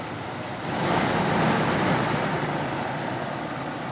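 Toyota Revo's gasoline engine running after being started from a DIY lithium-polymer jump starter pack. It grows louder about a second in and holds there.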